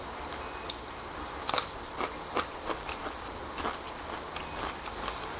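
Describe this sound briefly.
Close-up eating sounds: chewing and crunching of fried dried fish and fried shirataki rice.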